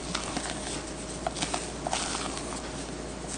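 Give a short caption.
Silicone spatula folding and scraping wet chocolate batter round a stainless steel bowl: soft wet strokes with an occasional sharp click where the spatula knocks the metal.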